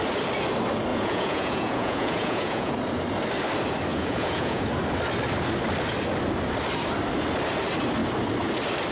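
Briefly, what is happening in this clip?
Double-stack intermodal freight train passing close by at speed: a steady, loud rumble and rattle of steel wheels on the rails, with a regular clickety-clack as the well cars' wheels cross rail joints.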